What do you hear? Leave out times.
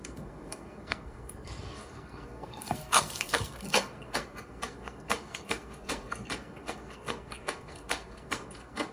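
Eating sounds at the table: a metal spoon clinking against a steel bowl of cold soup, and small wet clicks of chewing throughout.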